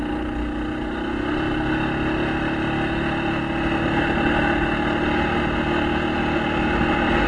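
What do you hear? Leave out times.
A 1996 Yamaha Kodiak 400 ATV's single-cylinder four-stroke engine running steadily as it is ridden.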